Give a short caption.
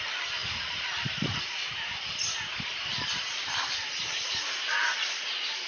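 Colony of egrets perched in the trees: a steady din of bird calls, with short, higher calls standing out a few times.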